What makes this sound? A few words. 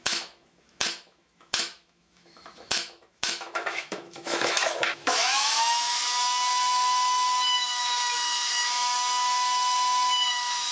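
nail gun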